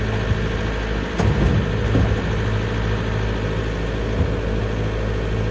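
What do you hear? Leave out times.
Diesel tractor engine idling steadily. Three sharp wooden knocks.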